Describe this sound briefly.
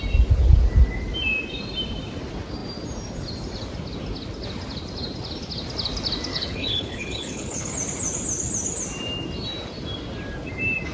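Several songbirds singing.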